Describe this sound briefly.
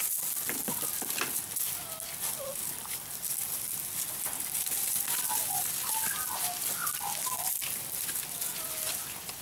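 A dog pushing through brush and pawing at dry leaves, a rustling and crackling that comes and goes.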